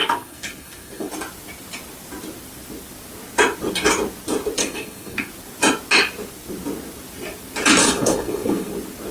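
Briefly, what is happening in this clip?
Thin sheet-metal kit parts being handled and slotted together by hand: light metallic clicks and rattles in several short clusters, with quiet gaps between.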